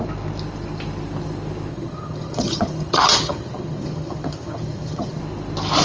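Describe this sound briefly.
Hands rubbing and squeezing a spice rub into the skin of a whole raw duck, heard as a few short, separate bursts of handling noise.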